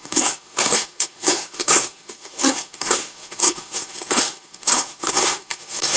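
Strong thread being wrapped around a corrugated cardboard card and drawn through the slots cut in its edges: irregular short scratchy rustles and light taps of thread and cardboard being handled, a few to a second.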